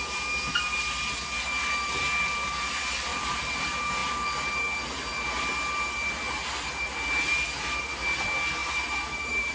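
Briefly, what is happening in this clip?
Vacuum cleaner running steadily, its motor giving a constant high whine over a rushing hiss.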